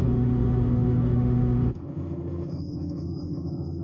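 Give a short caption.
Sports car engines running with a steady, deep rumble.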